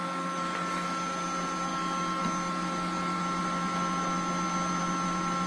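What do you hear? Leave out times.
Electric stand mixer with a centre-column bowl running loud and steady, whipping egg whites into meringue.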